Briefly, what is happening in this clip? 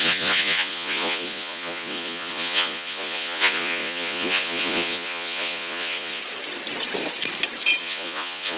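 Sea water lapping and splashing against the hull of a drifting fishing boat, with scattered small knocks and clicks throughout.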